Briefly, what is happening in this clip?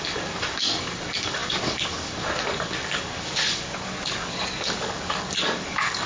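Clam shells and chopsticks clicking and clacking against each other and the dishes while eating, with chewing between.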